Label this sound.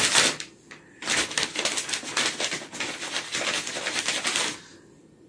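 paper bag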